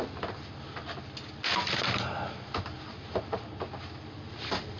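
Plastic bags and packaging rustling and crackling as trash is rummaged through by hand, with scattered sharp clicks of plastic items knocking together and a louder rustle about two seconds in.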